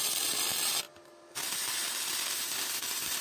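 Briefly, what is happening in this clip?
Power tool run in short loud bursts.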